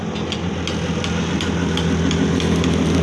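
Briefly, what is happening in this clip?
An engine running steadily.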